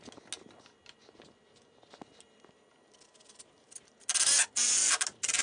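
Cordless impact driver driving a screw into wood in three short bursts about four seconds in, after faint clicks of handling the wood and tool.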